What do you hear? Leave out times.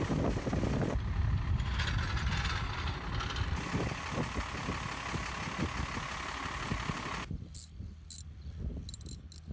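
A motor running steadily while a flat disc-harrow tire is inflated through an air hose. It gets louder and rougher.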